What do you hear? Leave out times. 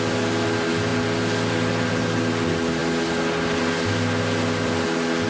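Outboard motor of a small open boat running steadily at speed, under a constant rush of water and wind.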